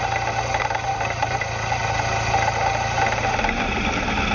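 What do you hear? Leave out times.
BMW GS adventure motorcycle's twin-cylinder engine running at a steady pace while riding, heard through a camera mounted on the bike.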